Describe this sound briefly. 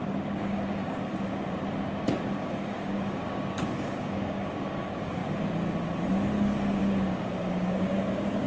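Diesel engines of fire apparatus idling steadily.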